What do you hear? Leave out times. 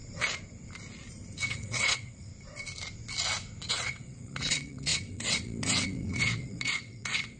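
Metal spoon scraping dry ground crumbs off a stone mortar (cobek) in quick, irregular strokes. Each stroke carries a light metallic ring from the spoon.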